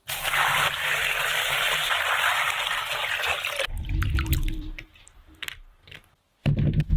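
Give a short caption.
A run of food-preparation sounds: green plums tumbling into a woven bamboo basket, water splashing and pouring as they are handled, and liquid poured into glass jars, with separate hissing pours broken up by short gaps.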